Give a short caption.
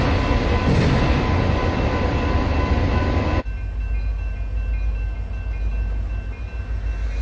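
Freight train's autorack cars rolling past close by.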